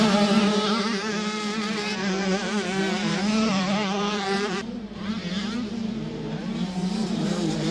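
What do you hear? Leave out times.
Small 65cc two-stroke motocross bikes racing, their engines revving high and wavering in pitch with throttle and gear changes.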